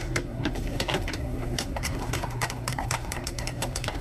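Glass stirring rod clinking and ticking against the inside of a glass beaker as the liquid is stirred: many quick, irregular ticks, more frequent in the second half, over a steady low hum.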